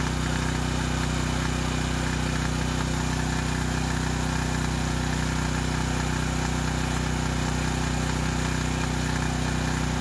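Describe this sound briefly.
Generac MegaForce 6500 portable generator's engine running steadily, unloaded, at its governed high speed of about 62 Hz output.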